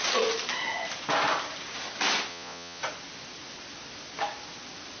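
Plastic packaging crinkling and knocks of handling as a boxed exhaust fan is unwrapped and moved, then a few isolated short taps about a second apart near the end.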